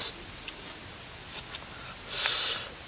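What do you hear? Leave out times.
A large knife shaving the peel off a green citrus fruit.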